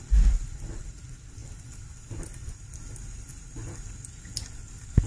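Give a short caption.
A thin stream of tap water running and pattering into a kitchen sink, with a cat licking at the falling stream in soft, irregular laps.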